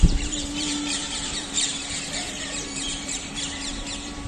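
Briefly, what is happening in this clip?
Outdoor ambience with small birds chirping throughout.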